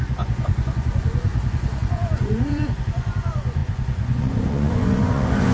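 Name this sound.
UTV engine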